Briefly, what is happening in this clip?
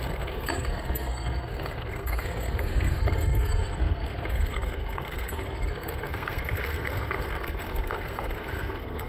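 Bicycle tyres rolling over a gravel trail, a steady crunching hiss with low wind rumble on the microphone.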